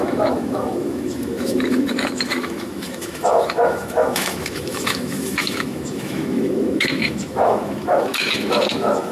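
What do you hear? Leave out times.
Light metallic clicks and clinks as the return springs are stretched and hooked onto a pair of Honda ATC70 drum brake shoes, spring and shoe knocking together, some strikes leaving a short high ring.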